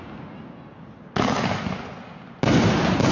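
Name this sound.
fireworks cake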